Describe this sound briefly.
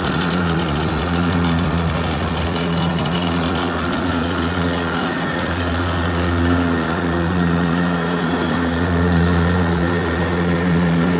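Zero-turn ride-on mower's engine running steadily while it mows, a constant hum with a slight swell and dip in loudness as the mower moves and turns.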